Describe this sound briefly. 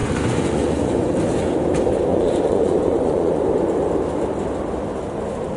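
Freight cars rolling past close by, their wheels clattering over the rail joints.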